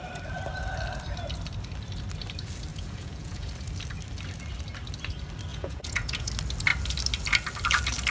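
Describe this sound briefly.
Cooking oil poured from a clay jug into a wok.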